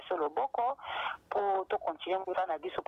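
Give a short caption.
Continuous speech heard over a telephone line, with a thin, narrow sound.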